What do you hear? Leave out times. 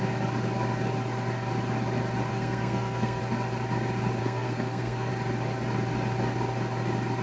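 Steady low machine hum with a few held tones.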